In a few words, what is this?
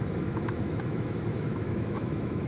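car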